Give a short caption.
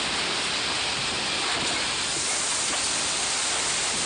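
Wrap-around case packer and its can conveyor running: a steady loud rushing machine noise with faint clatter.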